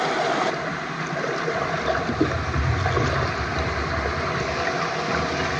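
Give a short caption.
Shallow stream water running over rocks.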